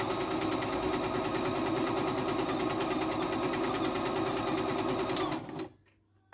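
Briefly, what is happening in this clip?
CNY E960 computerised sewing and embroidery machine in sewing mode, stitching a decorative pattern at a fast, steady rate.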